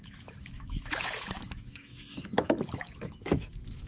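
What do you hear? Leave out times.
A hooked bass splashing and thrashing at the water's surface in several short, loud bursts while being fought from a kayak.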